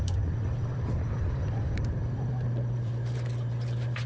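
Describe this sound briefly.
A steady low hum of room or machine noise, with faint scattered crackles and rustles as conifer branches are handled.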